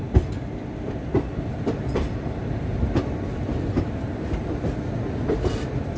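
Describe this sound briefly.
Passenger train running along the track, heard from aboard.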